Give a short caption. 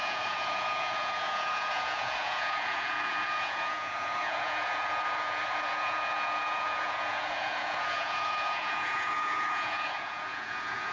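A small electric blower motor running steadily, like a hair dryer.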